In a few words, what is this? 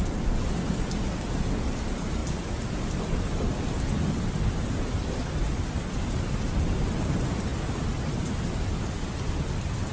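rumble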